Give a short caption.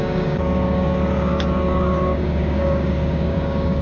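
Diesel engine of a compact construction machine running steadily.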